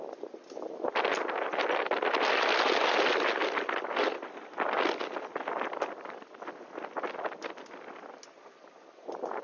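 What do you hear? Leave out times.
Hand work on a welded-wire animal-proof fence.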